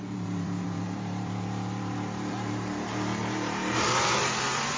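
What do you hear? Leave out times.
A modified pickup truck's V8 engine running at a steady drone.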